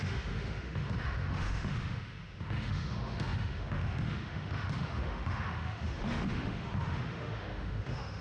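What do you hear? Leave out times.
Indoor volleyball play in a large, echoing gym hall: the ball is struck and hits the floor again and again in sharp smacks, among indistinct players' voices.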